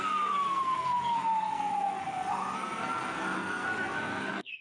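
Fire engine siren wailing: the tone falls slowly for about two and a half seconds, then swoops back up and holds until it cuts off suddenly near the end.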